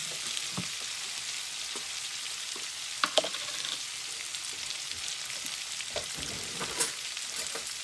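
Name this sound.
frying pan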